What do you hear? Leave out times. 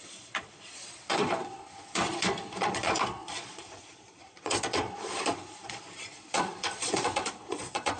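Knocks, clicks and metallic clinks as a portable cassette gas heater and its gas canister are handled and set down on a wooden counter.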